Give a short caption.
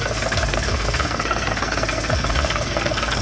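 Mahindra 275 TU tractor's three-cylinder diesel engine idling steadily with an even, rapid diesel clatter. It is running just after an oil and oil-filter change, with oil circulating to the new filter.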